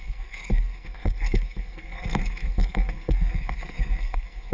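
Downhill mountain bike ridden fast over a rooty dirt trail: a constant low rumble of wind on the microphone and tyres, broken by repeated sharp knocks and rattles as the bike hits roots and bumps, loudest about a second and a quarter in and again near the end.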